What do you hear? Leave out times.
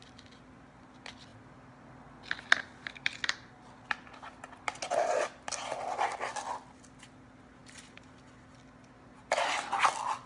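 A plastic measuring cup scooping icy shaved-wine slush out of a plastic bowl, with crunchy scraping and a few light knocks of plastic on plastic.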